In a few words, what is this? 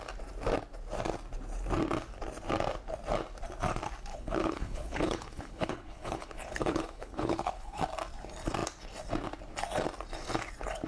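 eating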